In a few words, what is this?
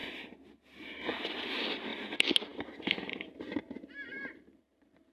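cat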